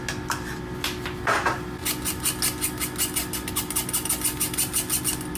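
Fine-mesh metal tea strainer being handled and tapped to sift Assam tea powder into a bowl. There are a few scattered clicks and a louder knock, then a quick run of light taps, about five a second, over a low steady hum. The taps and the hum stop together a little before the end.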